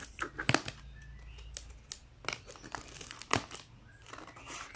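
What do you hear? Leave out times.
A parcel's packing tape and plastic wrap being cut with scissors and torn open, with crackling and crinkling of the plastic.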